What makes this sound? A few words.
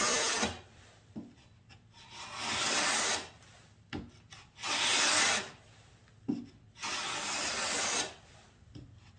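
hand planer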